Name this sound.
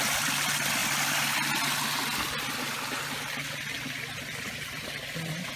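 waterfall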